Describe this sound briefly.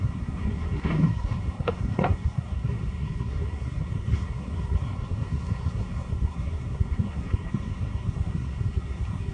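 Wind rumbling steadily on a phone microphone, with scattered faint clicks and rustles as baking soda is spooned through a plastic funnel into a balloon.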